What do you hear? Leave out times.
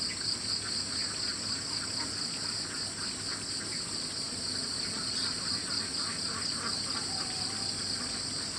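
Insect chorus at dawn: a continuous high, shrill trilling that holds steady throughout.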